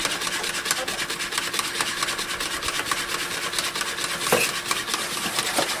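A wire whisk beating eggs and milk in a plastic bowl: a rapid, continuous run of scraping strokes against the bowl, with a single knock near the end.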